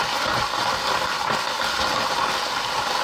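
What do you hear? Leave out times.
Baskin Robbins 31 Flavors Ice Cream Cake Maker toy being turned by hand, churning the ice cream mix as it freezes: a steady scraping, rattling churn with scattered small clicks.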